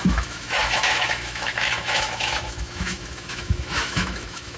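Raccoon paddling its paws in a water dish, fishing for peanuts: faint scattered small splashes, taps and knocks against the dish.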